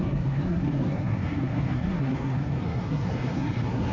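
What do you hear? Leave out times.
Diesel-hauled passenger train running, heard from inside the coach.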